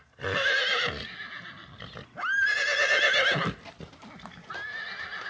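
Horse whinnying again and again, each neigh a high call about a second long with a shaking, wavering pitch; the last a half, about four and a half seconds in, is fainter.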